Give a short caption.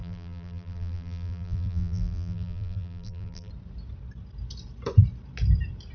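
A supercharged 1938 Graham six-cylinder car on the move, heard from inside the cabin, with a steady whine and a few short knocks.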